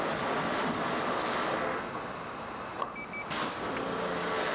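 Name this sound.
pressure washer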